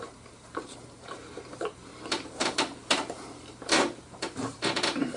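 Baked pizza rolls, hard and dry, being chewed: faint, irregular crunches and mouth clicks, a few louder ones about four seconds in.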